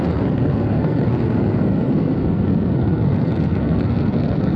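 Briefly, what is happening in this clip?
Falcon 9 first stage's nine Merlin 1D engines during ascent, heard from the ground as a steady, deep noise without a break.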